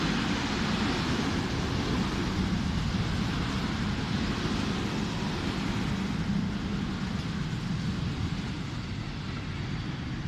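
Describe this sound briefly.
EU07 electric locomotive hauling a freight train of open coal wagons through a station at speed.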